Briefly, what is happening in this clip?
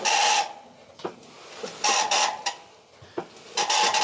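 Simpson/Electrolux/Westinghouse clothes dryer turned over by hand, its drum driving the motor through the belt, giving a harsh rasping scrape with each stroke.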